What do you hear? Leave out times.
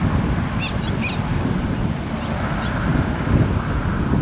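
Birds calling outdoors.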